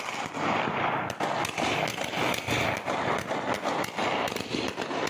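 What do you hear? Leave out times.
A multi-shot aerial firework cake, rated at 250 shots, firing continuously: shells launch one after another and burst overhead in a dense, unbroken run of rapid bangs and crackling.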